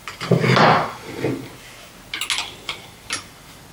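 Light knocks and taps of a thermometer probe and stirring spoon being handled in a plastic measuring jug and on the tabletop. The loudest knock comes about three-quarters of a second in, followed by a few fainter taps.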